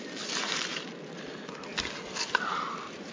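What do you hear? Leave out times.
Dry, charred corn husks rustling and crackling in several short tears as they are stripped off a fire-roasted ear of corn.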